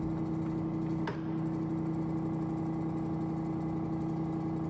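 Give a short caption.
Monarch geared-head engine lathe running under power: a steady hum from the motor and headstock gearing.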